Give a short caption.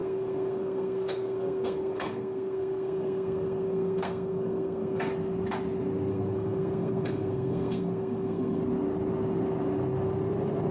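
Inside a city bus: the engine running in slow traffic under a steady, constant hum, with scattered sharp rattling clicks from the cabin.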